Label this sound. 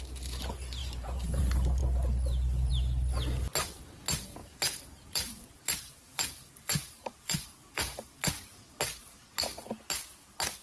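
hammering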